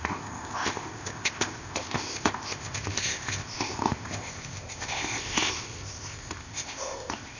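Tennis ball knocks on a clay court: rackets striking the ball and the ball bouncing, a sharp knock every second or so, with footsteps on the clay, over a low steady hum.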